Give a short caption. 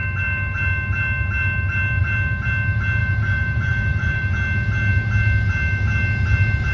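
Grade-crossing bell ringing rhythmically over the rising rumble of an approaching diesel freight train.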